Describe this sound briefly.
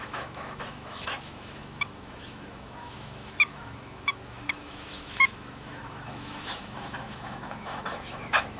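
Welsh springer spaniel playing tug with a plush toy ball, making soft irregular breathing and mouthing sounds.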